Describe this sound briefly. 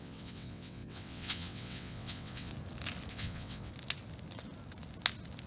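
Brush-pile bonfire crackling: many irregular sharp pops and snaps from burning green brush over the low, steady rush of the flames, a few pops louder than the rest.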